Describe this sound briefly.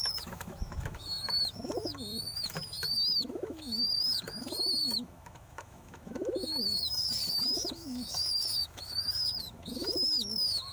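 Pigeons cooing.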